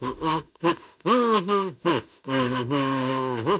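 A kazoo playing a tune in short buzzing phrases, the notes sliding up and down, with brief breaks between phrases.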